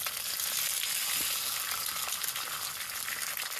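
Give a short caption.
Egg frying in a small skillet on a camp stove.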